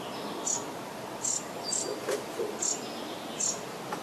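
Short, high-pitched chirps repeating about every 0.7 s over a steady background hiss.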